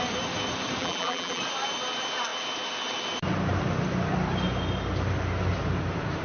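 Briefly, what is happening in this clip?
Busy roadside ambience: passing traffic and people talking in the background.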